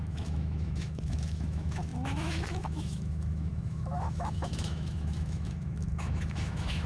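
Backyard hens clucking while they forage, with a few short calls about two seconds in and again about four seconds in.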